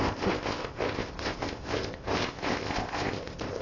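A marinade of oil, lemon juice and spices being stirred in a bowl, heard as quick, irregular scraping and clicking.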